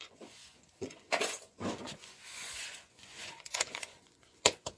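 Small plastic Lego pieces clicking and clacking as fingers handle them and press them onto a plate: a string of separate sharp clicks.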